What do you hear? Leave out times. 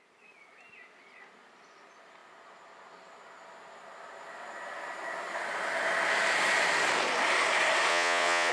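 A Class 350 Desiro electric multiple unit passes on the main line.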